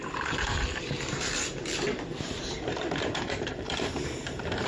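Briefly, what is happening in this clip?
Irregular light clicks and taps of toy cars and wooden train pieces being handled and moved about.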